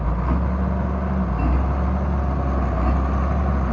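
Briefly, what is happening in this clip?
1979 John Deere tractor's diesel engine running steadily as the tractor drives past.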